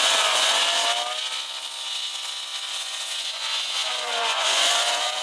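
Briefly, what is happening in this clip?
Petrol car engine revved hard again and again.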